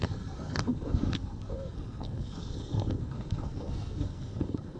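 Wind rumbling on an action camera's microphone on a small john boat, with a few sharp clicks in the first second and a half while a hook is worked out of a small fish by hand.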